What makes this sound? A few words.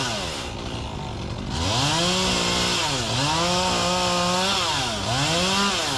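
chainsaw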